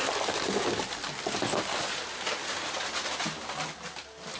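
Packing material rustling and crinkling in a dense run of crackles as it is pulled off a boxed airsoft rifle.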